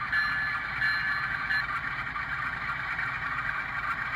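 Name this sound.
model locomotive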